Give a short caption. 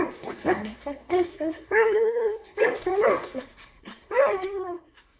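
Husky-type dog making a run of short whining, howling calls, each rising and falling in pitch, while tugging on a rope toy.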